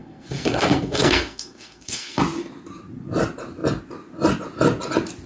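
Fabric scissors cutting through stretch velvet: a long rustle of cloth, then a run of short snipping strokes about three a second.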